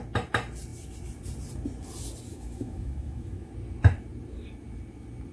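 Kitchen handling sounds of a plastic-gloved hand working over a tray of lasagna: a quick run of light clicks at the start, soft rustling, and one sharp knock about four seconds in.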